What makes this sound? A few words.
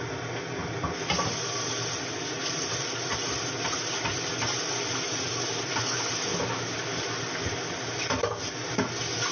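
running water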